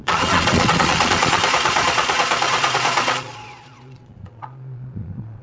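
2006 Buick Lucerne's 3.8 L V6 being cranked on the starter for about three seconds with a fast even pulsing, without catching, then cutting off abruptly. This is a crank, no-start: a faulty ignition control module gives no 12-volt reference to the crank sensor, so there is no spark.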